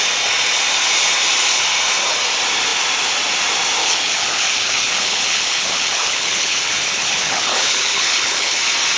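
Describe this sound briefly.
WORX Hydroshot 40-volt cordless pressure washer spraying a jet of water onto grimy metal and hydraulic hoses.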